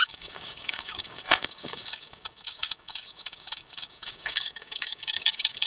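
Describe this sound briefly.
Wrench clinking and clicking on bolts at the base of a Bridgeport mill.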